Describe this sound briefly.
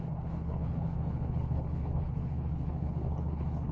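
KiHa 54 diesel railcar heard from inside the passenger car while running.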